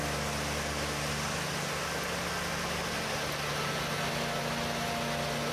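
Steady hum of a drone's propellers, several tones that shift slightly in pitch, over an even rushing noise of falling water.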